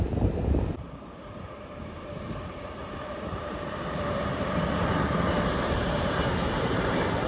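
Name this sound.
freight train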